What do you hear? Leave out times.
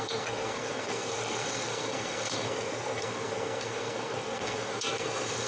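Curry-seasoned goat meat sizzling in hot oil in a metal pot as it browns, stirred with a spoon, with a few sharp clicks and scrapes of the spoon against the pot.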